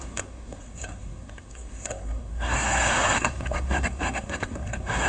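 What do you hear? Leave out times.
Ford 6000 CD car radio seeking across the FM band between stations: faint static hiss, cut up by many brief mutings as the tuner jumps.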